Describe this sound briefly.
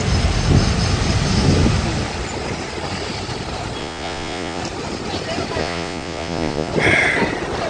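Cars driving slowly past in a queue.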